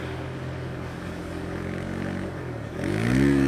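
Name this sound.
motorcycle engine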